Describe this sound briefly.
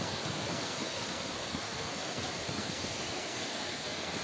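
Steady rush of water from a waterfall and a rocky stream, with a couple of brief low bumps.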